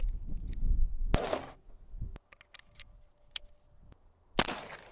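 Taurus Deputy .45 Colt single-action revolver being handled: a run of small metallic clicks from its action, with two much louder sharp cracks, about a second in and near the end, each trailing off over about half a second.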